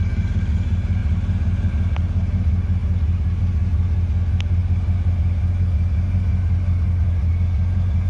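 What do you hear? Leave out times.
1969 Corvette's 350 cubic-inch V8 idling steadily through its factory side pipes, a low even exhaust note with no revving.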